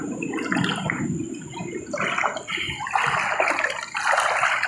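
Shallow river water trickling and sloshing, with a run of splashy bursts from about two seconds in.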